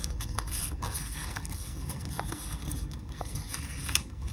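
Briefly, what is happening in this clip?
A sheet of origami paper being folded and creased by hand: faint, scattered crinkles and sharp little crackles over a low steady background hum.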